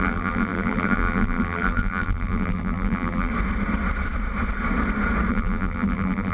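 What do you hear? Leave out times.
Steady rushing wind noise on a bike-mounted GoPro and the hum of the tyres on asphalt as a mountain bike runs at speed down a paved mountain road.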